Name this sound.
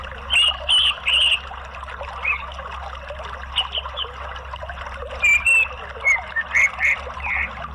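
thrush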